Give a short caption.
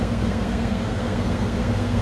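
Steady machine hum with one constant low tone over a even background noise, like a running fan or room appliance, with a couple of faint clicks.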